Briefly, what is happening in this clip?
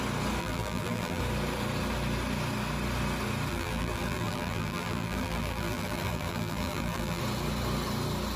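An engine running steadily, with an uneven, pulsing low rumble.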